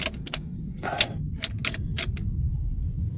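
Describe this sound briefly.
Irregular light metallic clicks and ticks of a bent steel wire overlifter being worked in the keyhole of a Yale 3-lever mortice lock, rattling against the levers as it lifts them.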